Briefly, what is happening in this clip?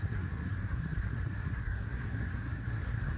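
Diesel locomotive running at speed, heard from its front end.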